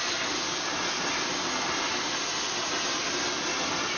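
Plasma torch on a Koike ShopPro CNC plasma table, powered by a Hypertherm Powermax 85, cutting through metal plate: a steady, loud hiss of the plasma arc.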